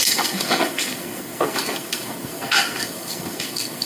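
Small scattered clicks and scrapes from handling a GFCI receptacle and its copper wires while they are connected to the terminals, with a louder click at the start and another a little before three seconds in.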